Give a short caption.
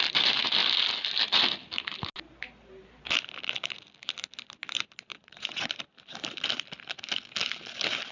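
Choco 4 candy packets of metallised plastic crinkling and tearing as they are handled and opened. The crinkling comes in bursts with short pauses and a few sharp clicks.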